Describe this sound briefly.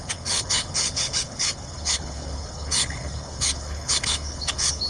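Outdoor birds chirping and trilling in short, high calls.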